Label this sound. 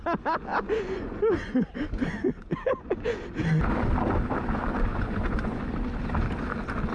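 mountain bike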